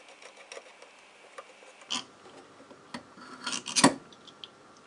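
Hands working at the metal head cover of an Ekko wire recorder to get at the read head: faint ticks, then rubbing and scraping of metal parts with a few clicks, the loudest scrape about four seconds in and a sharp click at the end.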